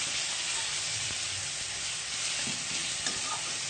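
Freshly added ginger, garlic and chilli paste sizzling steadily in hot oil in a kadai with fried onion, cumin and bay leaf. A metal spatula stirs it through.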